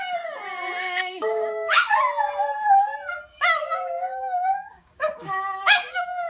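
Dogs howling: a string of long, wavering howls, each rising sharply at its start, with short gaps between them.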